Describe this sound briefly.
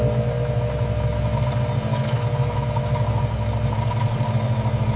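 Laboratory overhead stirrer motor running with a steady low hum and a few fainter higher whining tones.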